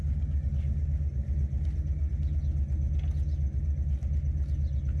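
A motor vehicle engine idling with a steady low rumble.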